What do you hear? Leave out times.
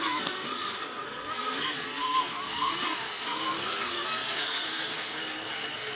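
Electric drive motor and gearbox of a radio-controlled model dump truck whining as it drives, the pitch rising and falling with the throttle.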